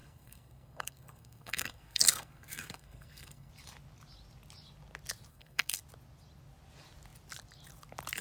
Sound effects > Animals
Dog Chewing Eating ASMR
Elderly dog (chihuahua-poodle/terrier mix) chewing some food, recorded very close up.
pet, animal, dog, eating, asmr, chewing